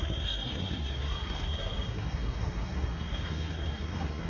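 Outdoor background noise with a steady low rumble. A thin, high steady tone is heard twice over it, first for about two seconds and then for about a second.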